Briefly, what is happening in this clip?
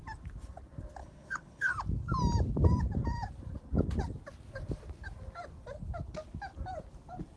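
Three-week-old Labrador Retriever puppies whining in quick runs of short, high-pitched, falling cries while they mouth and tug at a plush toy, with bouts of low rumbling noise.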